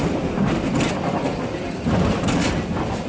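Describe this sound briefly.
Train running along the track, heard from the driver's cab.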